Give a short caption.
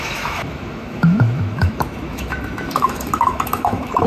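Liquid poured in a thin stream from a glass bottle into a glass jar of apple juice, with faint glugs and scattered drips.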